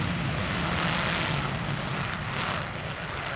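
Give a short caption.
Rockwell B-1B Lancer's four General Electric F101 afterburning turbofans at full afterburner on the takeoff roll and liftoff.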